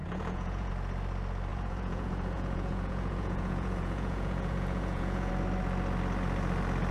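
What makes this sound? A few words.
tractor engine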